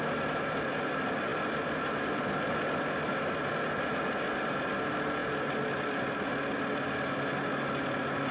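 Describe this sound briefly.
Dune buggy powered by a Suzuki GSX-R 1100 inline-four motorcycle engine, running steadily while the buggy drives along a gravel road, mixed with tyre and gravel noise.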